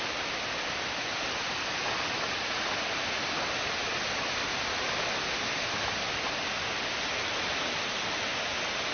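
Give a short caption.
Skógafoss waterfall's steady rushing roar of falling water.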